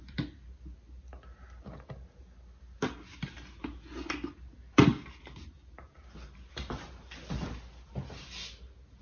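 Bread flour being scooped with a metal measuring cup and tipped into a large mixing bowl: soft swishes of flour with scattered taps and knocks of the cup against the container and bowl, one louder knock about four and a half seconds in.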